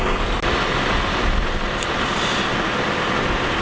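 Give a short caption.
John Deere tractor's diesel engine running steadily under load while pulling a disc harrow through dry soil, with the sound shifting abruptly between shots.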